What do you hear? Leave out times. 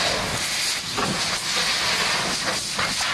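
Compressed-air blow gun hissing in repeated blasts of varying strength, blowing leftover powder coating off a powder centre's sieve and out of its hopper during a colour change.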